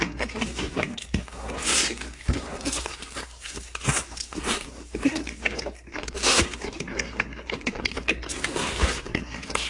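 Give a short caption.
A person eating a fried chicken burger and pieces of fried chicken: chewing and biting with wet mouth sounds and many short crackling clicks throughout.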